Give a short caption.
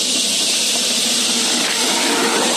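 Insect chorus, such as cicadas or crickets in roadside vegetation: a steady high-pitched hiss that holds unbroken throughout.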